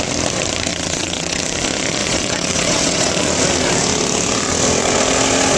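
Several racing riding lawn mowers' small engines running steadily at speed, a continuous drone that grows a little louder near the end.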